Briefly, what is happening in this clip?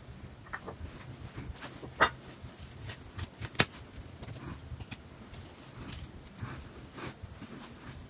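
A few sharp taps and soft knocks as burger parts and utensils are handled on a wooden board, over a steady high-pitched insect trill.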